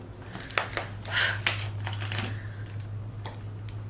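Thin plastic water bottle crackling in the hand as its cap is twisted off and it is tipped up to drink, a run of scattered short clicks and crinkles. A steady low hum sounds underneath.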